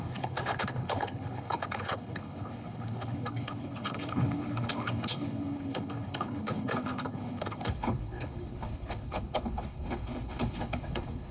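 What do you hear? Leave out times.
Hand-tool and part handling at a van's engine bay: scattered metal clinks and knocks of tools and fasteners and a plastic cover panel being fitted back into place.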